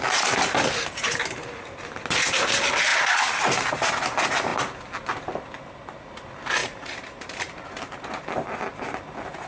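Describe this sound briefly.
A rolled paper poster and its cardboard tube handled by hand as the poster is unrolled and flattened: crisp paper rustling and crackling.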